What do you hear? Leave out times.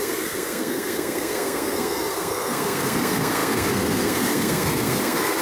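Rough Pacific surf breaking and washing up the beach in a continuous rush of whitewater.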